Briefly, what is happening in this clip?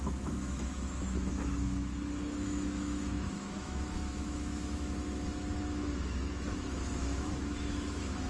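Hyundai 140 tracked excavator's diesel engine running steadily under load while it digs, with the hydraulics whining as the boom and bucket work.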